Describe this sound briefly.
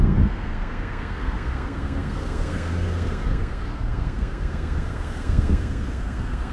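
City street traffic.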